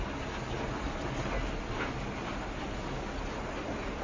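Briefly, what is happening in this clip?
Diesel engine of a heavy mining machine running steadily, heard from inside its cab, with a continuous rumble and scattered rattles and clatter as it moves slowly.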